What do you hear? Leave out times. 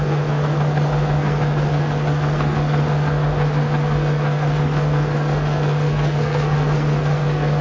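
Earthquake shake table running under a 400 gal test shake: a steady machine hum over a constant noise, unchanging throughout, with no knocks or impacts.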